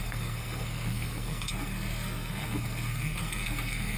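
Fishing boat's engine running with a steady low drone, heard from the deck.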